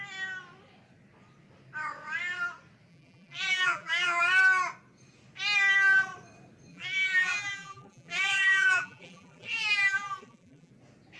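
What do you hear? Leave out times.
Tomcat meowing over and over, a long run of short calls, often in quick pairs or threes, each bending in pitch.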